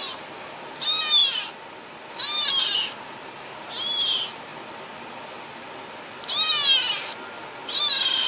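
Young kitten meowing six times, thin high-pitched calls that rise and fall, spaced about a second or more apart, over a steady background hiss.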